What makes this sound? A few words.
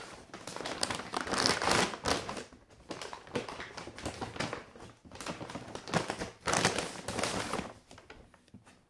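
paper bag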